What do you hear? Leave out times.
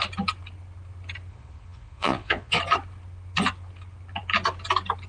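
Computer keyboard keys clicking in short bursts of typing, with a faint steady low hum underneath.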